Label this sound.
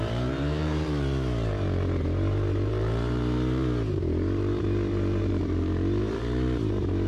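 dirt bike engine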